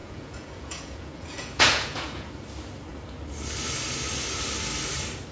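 A sharp knock about one and a half seconds in, then tap water running for about two seconds as a container is filled.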